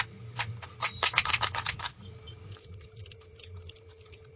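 Kitchen knife slicing onion against a wooden cutting board: a quick run of taps, about five a second, for the first two seconds, then fewer, lighter clicks.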